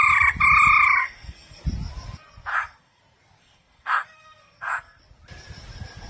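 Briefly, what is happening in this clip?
Black-throated laughingthrush singing: two phrases of four loud, clear, slightly falling whistled notes.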